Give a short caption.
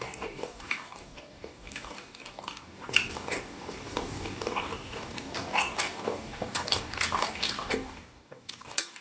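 Close-miked chewing and biting of spicy meatball soup with noodles and green chilies, a busy run of wet mouth clicks and crunches.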